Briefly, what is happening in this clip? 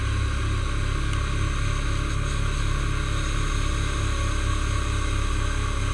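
Milling machine running, a steady low hum with a fast, even low throb.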